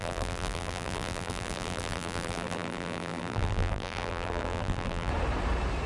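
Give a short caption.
Sustained automatic gunfire in rapid bursts, with several louder single blasts standing out.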